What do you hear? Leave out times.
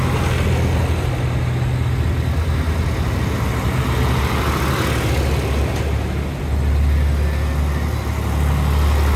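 Vintage tractor engines chugging steadily as tractors drive past one after another.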